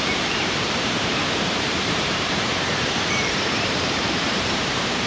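Steady, faint outdoor nature ambience: an even rushing hiss, with a few faint, short, high bird chirps.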